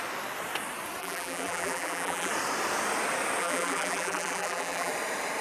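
Steady rushing hiss of a handheld gas torch flame and a burning anaar (flower-pot firework) spraying sparks on a slowly turning fan blade. The tone sweeps slowly up and down as the source moves.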